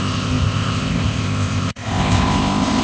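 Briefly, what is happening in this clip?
Longtail boat's engine running steadily under way, a loud low drone with a hiss of wind and water over it. It breaks off briefly a few times, its pitch and loudness shifting slightly each time it comes back.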